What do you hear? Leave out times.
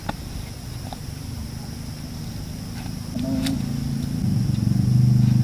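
Censor bleep.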